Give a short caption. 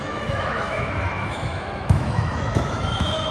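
Indoor volleyball play on a hardwood court in a large, echoing hall: sharp slaps of the ball being hit, short squeaks of shoes on the wooden floor, and players calling out.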